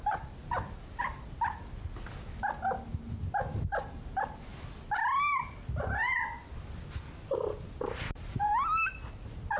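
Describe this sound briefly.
Kittens mewing over and over in short, high calls that rise and fall, in quick runs of several calls.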